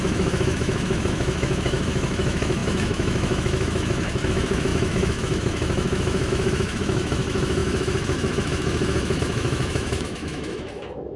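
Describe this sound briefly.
Stage 2 Honda GX200 single-cylinder engine on a Tillotson TCT mechanical fuel injection carburettor, running steadily while it warms up before tuning.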